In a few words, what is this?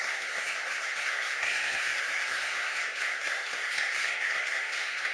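applause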